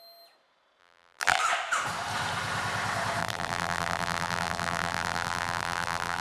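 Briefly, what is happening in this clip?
A 2003 Kawasaki Vulcan 1600 Classic's V-twin is started. A few clicks and a faint steady whine come first.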